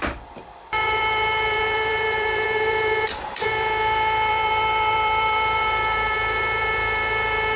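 Stepper motor driving the drill press knee's ballscrew through a toothed timing belt, starting about half a second in and running at a steady low speed with an even whine of several pitches. About halfway through it cuts out briefly between two sharp clicks, then runs on. A couple of light knocks come before it starts.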